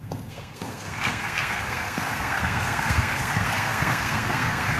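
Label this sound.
applause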